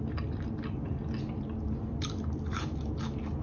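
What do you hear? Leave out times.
A person chewing barbecue fried chicken and fries close to the microphone: many short, irregular mouth clicks and smacks over a steady low hum.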